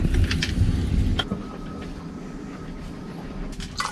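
A low rumble with a few light clicks, then, near the end, coffee starts pouring from a stainless steel French press into a metal tumbler.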